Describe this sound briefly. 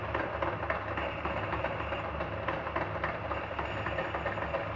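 Metal lathe running steadily, turning a motorcycle wheel hub while a cutting tool bores out its centre to seat the bearing sleeve, with a regular low pulsing from the machine.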